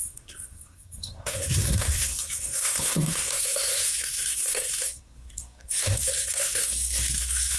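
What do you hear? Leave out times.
Plastic courier packaging crinkling and tearing as hands peel it open.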